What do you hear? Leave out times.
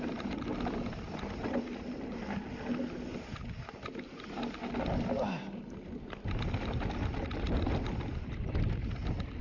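Mountain bike riding fast downhill on a dirt trail: tyres rolling over dirt and stones with the bike rattling over the bumps, and wind buffeting the microphone.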